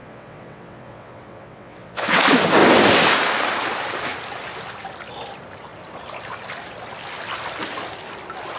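A person splashes into the water of an above-ground pool about two seconds in, a loud sudden splash that fades over a couple of seconds, then the water keeps sloshing and lapping as it settles.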